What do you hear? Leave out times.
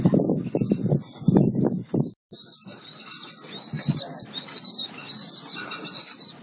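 Small birds chirping in a continuous high twitter, with uneven low flutters and knocks underneath.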